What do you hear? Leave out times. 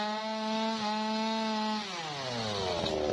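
Two-stroke chainsaw opening up to high revs and cross-cutting a teak log.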